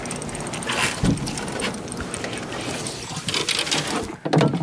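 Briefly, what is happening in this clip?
A hooked bass being played to the boat on a spinning rod: reel and rod handling in scattered bursts.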